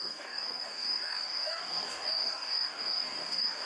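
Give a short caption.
A cricket trilling steadily and high-pitched, over a low murmur of crowd voices.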